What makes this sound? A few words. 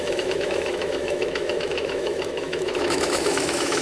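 potter's wheel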